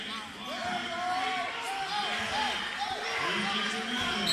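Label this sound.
shoe squeak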